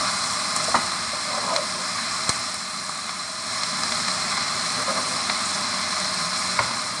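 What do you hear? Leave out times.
Prawns, potato and onion stalks frying in a black wok, a steady sizzle.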